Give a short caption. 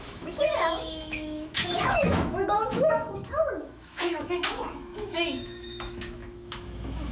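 Young children babbling and making wordless vocal sounds, with a few short knocks among them.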